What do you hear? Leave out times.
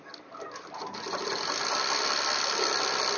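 Sewing machine stitching. A few faint clicks come first.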